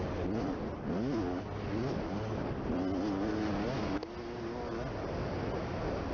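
Dirt bike engine revving hard, its pitch rising and falling over and over as the rider works the throttle and gears, with a brief sharp dip about halfway through.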